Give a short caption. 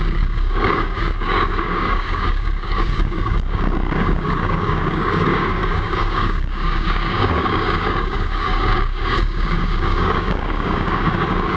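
Snowboard sliding and carving down a groomed run, a steady scraping hiss of the board on snow mixed with wind rushing past the board-mounted camera.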